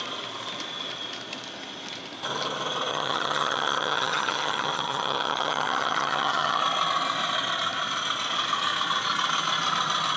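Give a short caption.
Hornby Class 50 model locomotive's ESU sound decoder playing a diesel engine with turbocharger whine, through a small passive-radiator speaker, with the rattle of model wagons on the track.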